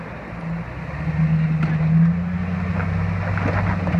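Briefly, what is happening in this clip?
A 2002 Jeep Grand Cherokee's engine pulling at low revs as it crawls up a steep rocky climb.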